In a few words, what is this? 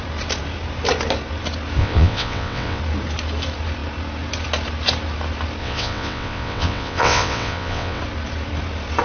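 mixing bowl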